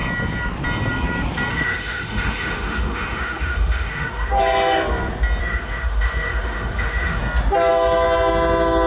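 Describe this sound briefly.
Freight locomotive horn on an approaching CPKC train (lead unit a GE AC44CW) blowing the grade-crossing pattern.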